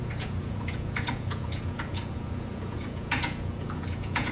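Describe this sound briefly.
Metal clinks and knocks of hand tools working the rear shock spring adjusters on a Polaris HighLifter 850 ATV: scattered sharp clicks in bunches.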